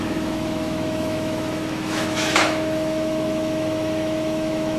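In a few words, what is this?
hum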